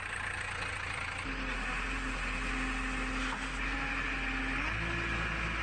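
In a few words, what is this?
backhoe engine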